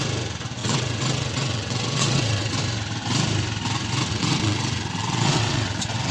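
Small petrol engine of a homemade motor tricycle idling steadily.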